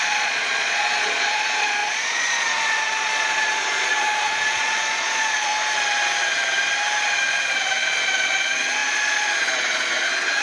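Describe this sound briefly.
Corded rotary polisher with a foam pad running steadily, buffing rubbing compound into a plastic headlight lens; its motor whine wavers slightly in pitch.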